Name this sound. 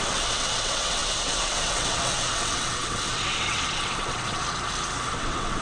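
liquid nitrogen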